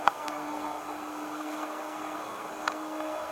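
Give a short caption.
Motors of a Hangar 9 Twin Otter radio-controlled model airplane in flight.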